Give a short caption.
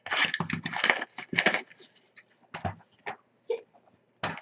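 Packs of trading cards being torn open and the cards handled and shuffled: irregular crinkling of wrappers and rustling with small clicks, broken by short pauses.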